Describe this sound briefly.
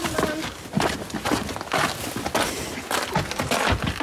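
Footsteps scuffing and crunching on a gritty dirt-and-sandstone trail, an irregular run of steps throughout.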